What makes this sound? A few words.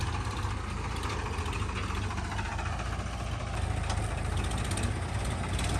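tractor engine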